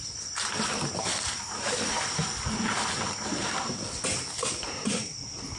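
Steady chirring of crickets, with rustling and scraping movement over it and a few sharp knocks about three and a half to four and a half seconds in, the last one the loudest.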